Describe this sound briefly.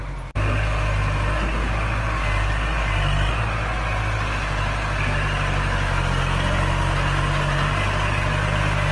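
Kubota compact tractor's diesel engine running steadily while its front loader pushes sawdust.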